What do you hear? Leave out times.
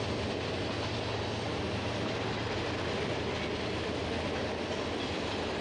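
Freight cars of a long mixed freight train rolling past steadily: a continuous rumble of steel wheels on rail.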